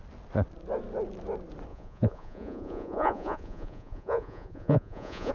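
A Chihuahua barking and yapping in a string of short, irregular barks, apparently at another dog on the canal.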